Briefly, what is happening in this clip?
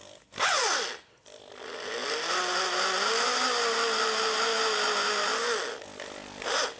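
Electric hand drill turning an end mill through a guide bracket, milling a cast-iron face on an engine so a bolt can seat deeper. The drill starts and stops several times.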